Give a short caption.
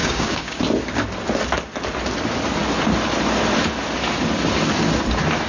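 Bubble wrap and cardboard rustling and crinkling as hands dig through a packed shipping box, a dense crackle of many small clicks.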